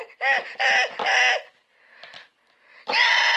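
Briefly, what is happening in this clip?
A person vocalising animal cries for toy figures being played with: a quick string of high-pitched squeals and shrieks.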